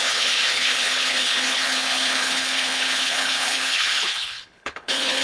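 Small cordless electric screwdriver running steadily as it backs out a long screw. It stops for a moment about four seconds in, with a click, then starts up again.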